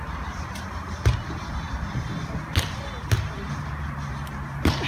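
Beach volleyball rally: the ball is struck by players' hands and forearms, giving about five sharp smacks at uneven gaps of one to one and a half seconds, over a faint low hum.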